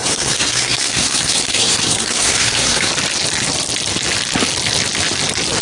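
Water dripping and spattering steadily onto a hard surface, a dense patter of small splashes, with a couple of sharper knocks near the end.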